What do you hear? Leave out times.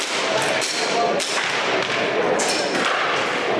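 Gas blowback airsoft race pistol firing strings of sharp cracks, many shots with short gaps between the strings, over a steady background of crowd chatter in a large hall.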